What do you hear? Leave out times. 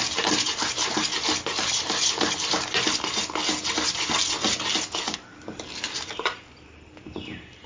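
A metal spoon stirring and beating cake batter of flour and egg in a stainless steel bowl.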